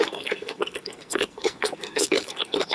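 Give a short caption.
Close-miked eating of spicy chicken: repeated crunchy bites and wet chewing.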